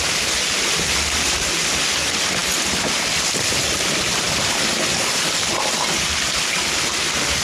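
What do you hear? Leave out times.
Steady rain falling, an even hiss throughout.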